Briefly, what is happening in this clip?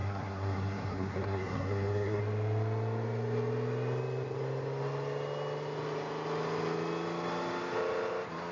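Tojeiro Jaguar racing car's Jaguar straight-six engine under race load, heard from the open cockpit.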